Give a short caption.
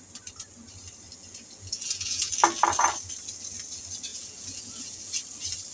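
Chopped onion sizzling quietly in a nonstick frying pan.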